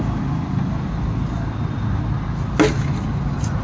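Cricket bat and ball knocks: a light knock just after the start as the bat comes through the ball, then a single sharp, louder crack near three seconds in.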